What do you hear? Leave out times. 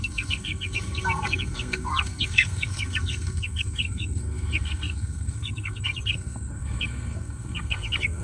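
Young meat chickens peeping: a steady run of short high chirps with a few lower clucks mixed in, over a steady low rumble.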